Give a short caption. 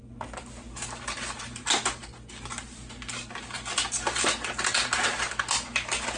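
Cardboard retail box and its packaging being opened and handled by hand.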